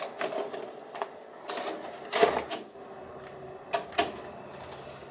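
A video cassette pushed into a professional S-VHS video deck: a string of clicks and clunks as the tape slides in and the loading mechanism takes it, loudest about halfway through, then two sharp clicks about four seconds in, over the deck's steady hum.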